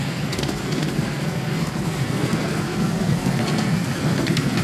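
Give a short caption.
Miniature railway train running along its track, heard from a passenger car: steady clatter of wheels on rails with a few sharp clicks.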